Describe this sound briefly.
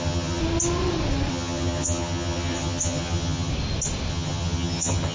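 Outdoor wildlife sound.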